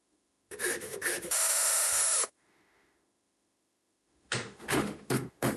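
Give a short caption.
Traxxas rally RC car driving hard over loose gravel.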